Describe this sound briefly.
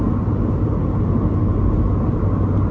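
Steady wind and road noise heard inside the cabin of a 2015 Mini Cooper S at highway speed, a constant rushing with a low hum. The roof rack crossbars' whistle is barely noticeable under it.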